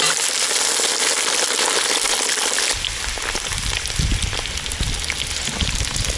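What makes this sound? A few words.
frying food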